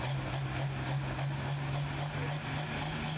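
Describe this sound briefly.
Modified International pulling tractor's engine climbing slowly in pitch.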